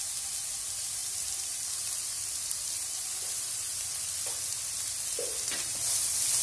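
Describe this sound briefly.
Sliced okra and shredded carrot sizzling in a frying pan, a steady hiss.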